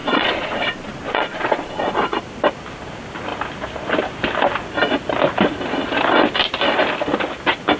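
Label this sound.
tool on rock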